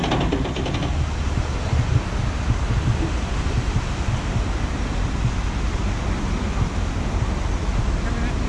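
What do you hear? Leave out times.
Wind buffeting the microphone in a steady low rumble, with faint distant voices.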